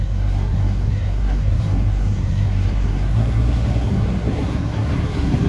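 Car engine and road noise heard from inside the cabin while driving: a steady low rumble.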